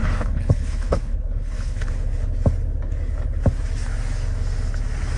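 Steady low rumble inside the cabin of a running SUV, with four light clicks of a fingertip tapping the infotainment touchscreen.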